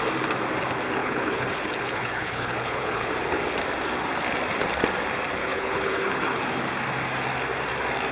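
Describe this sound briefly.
HO scale model train running along its track, a steady rolling rumble and hiss heard close up from on board the train, with an occasional click.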